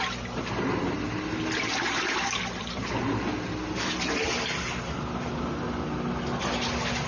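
Top-load washing machine in its wash cycle: water churning and sloshing in the tub, swelling in surges about every two seconds, with a steady motor hum underneath from about halfway.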